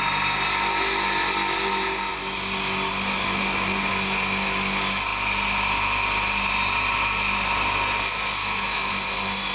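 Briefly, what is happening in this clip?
A brush scratching briefly on an axe head in a steel tray.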